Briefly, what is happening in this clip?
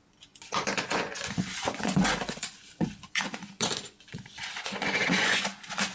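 Small plastic kit parts clicking and clattering as they are handled and set down on a cutting mat.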